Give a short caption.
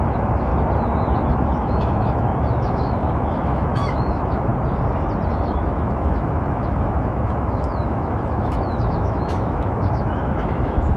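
Birds calling in short chirps over a steady low rumble.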